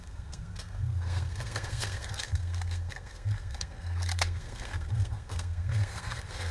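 Hand pruning shears snipping the leaves off young teak seedlings: several short, sharp snips, the loudest about four seconds in, over a low rumble.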